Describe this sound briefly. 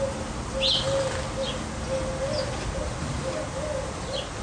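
House sparrows chirping.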